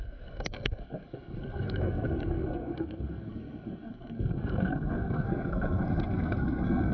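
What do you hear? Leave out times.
Muffled underwater rushing and gurgling of water moving around a GoPro Hero 9 held below the surface.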